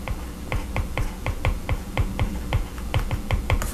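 A stylus tip tapping and clicking on a tablet's glass screen while handwriting a word: a faint run of light, quick clicks, several a second, with a low steady hum underneath.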